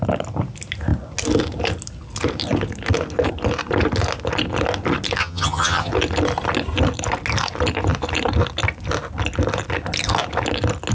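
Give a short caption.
Close-miked chewing of raw roughscale sole (flatfish) sashimi: a dense, irregular run of quick mouth clicks and smacks.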